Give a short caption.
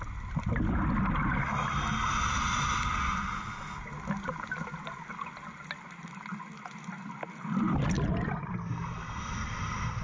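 Scuba diver breathing through a regulator underwater: a hiss on each inhale.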